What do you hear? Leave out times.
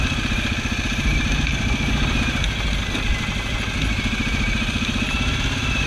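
Single-cylinder ATV engine running steadily as the quad climbs a rough, rocky trail.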